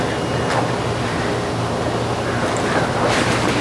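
Steady outdoor noise of wind on the microphone, an even hiss with a faint low hum under it and no distinct event.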